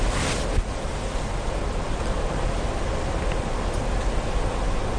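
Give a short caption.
Steady loud hiss with a low rumble, an even noise without clear voices or tones.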